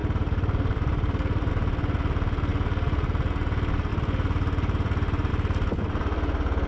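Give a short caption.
Royal Enfield Bullet 500 EFI's single-cylinder four-stroke engine running steadily while the motorcycle is ridden along.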